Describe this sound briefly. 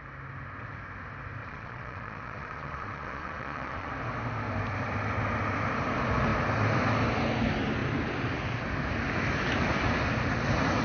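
Fire engine driving past on a wet, slushy street.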